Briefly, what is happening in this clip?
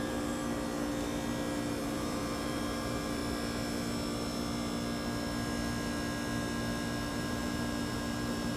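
2001 Carrier heat pump outdoor unit running in defrost mode: the compressor gives a steady hum with a higher tone over it, and the condenser fan is stopped.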